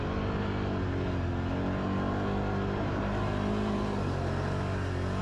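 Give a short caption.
Can-Am off-road vehicle engine running hard while driving through a mudhole.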